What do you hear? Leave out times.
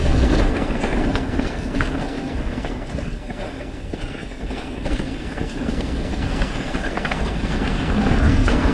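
Mountain bike riding fast down a rough dirt trail: the tyres rumble over the ground and the bike rattles over bumps, picked up by a chin-mounted helmet camera.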